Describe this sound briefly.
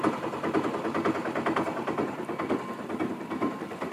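A small motor running steadily with a rough, dense buzz.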